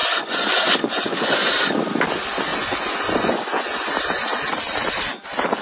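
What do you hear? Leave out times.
A hand-held turning tool cutting wood spinning on a large lathe: a steady scraping hiss broken by frequent sharp clicks and ticks.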